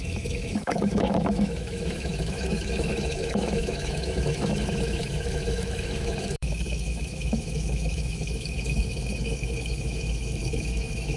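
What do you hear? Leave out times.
Steady low rush of aquarium water heard from inside the tank through a submerged action camera.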